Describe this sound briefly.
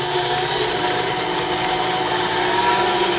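Sunbeam Mixmaster stand mixer running steadily, its twin beaters creaming butter and cream cheese in a stainless steel bowl; an even motor hum with a slightly wavering whine.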